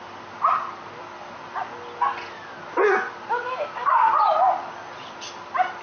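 A young dog barking and yipping excitedly during play: a handful of short, sharp calls, loudest about two and a half seconds in, followed by a run of quick, whiny yelps.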